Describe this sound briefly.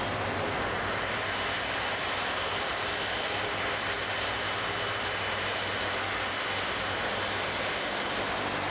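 Jet engines of an Airbus A330-243F freighter (Rolls-Royce Trent 700s) running steadily as it moves on the runway, a loud even rush with a steady high-pitched whine over a low hum.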